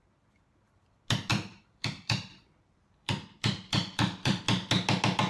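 Mallet striking a bench chisel, chopping waste out of half-blind dovetail sockets. There are two pairs of sharp knocks, then a run of about ten strikes that speed up toward the end.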